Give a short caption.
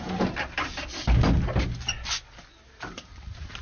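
Handling noise: rustling and a series of knocks.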